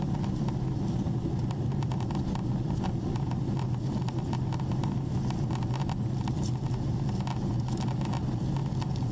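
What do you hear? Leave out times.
Steady low cabin roar of a Boeing 777-300ER in descent, heard at a window seat inside the cabin: airflow and engine noise with no change in pitch or level.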